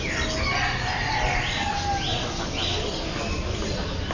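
Caged songbirds chirping and whistling, with several calls overlapping and three short repeated notes in the middle.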